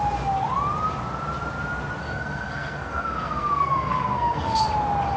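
A siren wailing: one tone that slowly falls in pitch, then sweeps quickly back up, about one cycle every five seconds, over a low steady hum.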